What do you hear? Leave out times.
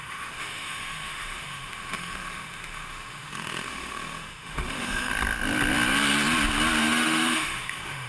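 KTM EXC-F 250 single-cylinder four-stroke dirt-bike engine, heard from the rider's helmet.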